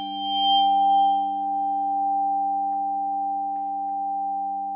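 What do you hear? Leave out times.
Vibraphone bars ringing in long sustained tones.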